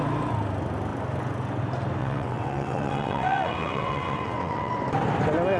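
Congested street traffic heard from a motorbike riding through a jam: a steady rumble of engines and road noise, with a few brief higher tones in the middle. A man's voice starts near the end.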